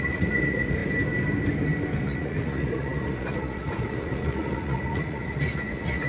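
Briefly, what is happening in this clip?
Passenger train coaches rolling past at speed.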